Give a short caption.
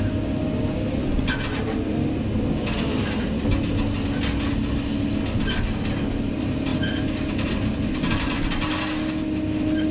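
Kobelco SK200 excavator working under load, heard from inside the cab: the diesel engine runs steadily under a hydraulic whine that breaks and shifts in pitch as the boom and bucket move.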